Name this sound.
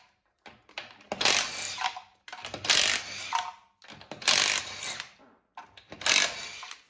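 impact wrench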